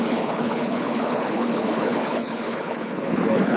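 Steady noise of a police water cannon truck and fire hoses spraying water, with faint voices in the background.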